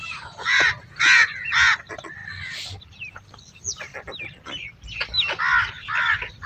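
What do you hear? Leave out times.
Crows cawing.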